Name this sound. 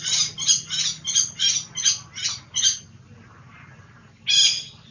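monkey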